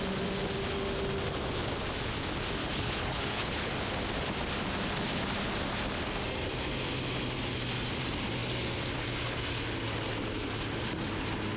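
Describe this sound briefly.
Motorcycles riding in a group, the BMW sport bike's engine running under way with a rushing of wind over the microphone. The engine pitch steps up and down a few times as the bikes accelerate and change gear.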